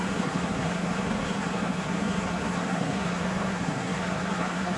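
Steady low machine drone with a fast, even pulse, like an engine idling. It does not come from the generator being started, whose engine is still stopped in pre-crank at 0 rpm.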